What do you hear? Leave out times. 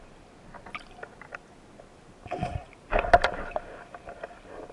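Underwater water noise picked up by a camera in its housing.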